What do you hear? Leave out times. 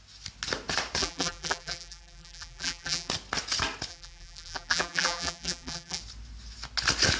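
Tarot cards being hand-shuffled.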